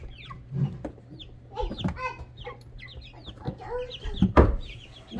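Baby chicks peeping over and over, a stream of short high peeps that each fall in pitch. A sharp thump about four and a half seconds in is the loudest sound.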